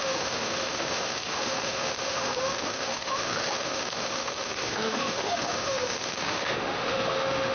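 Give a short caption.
Automatic stir-fry machine cooking in its pan: a steady hiss of food sizzling over a constant machine hum, with a few rising and falling whines.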